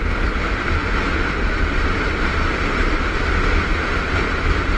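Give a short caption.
Skis running on a groomed piste: a steady hiss and scrape of the skis on packed snow, with wind buffeting the microphone in a low rumble.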